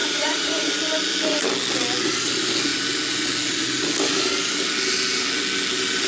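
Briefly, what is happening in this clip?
Small electric motors of remote-controlled toy combat robots whining steadily as they drive and spin, with sharp knocks as the robots hit each other and the arena walls.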